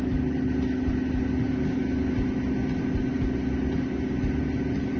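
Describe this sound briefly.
Tractor engine running steadily at a constant speed, giving an even, droning hum.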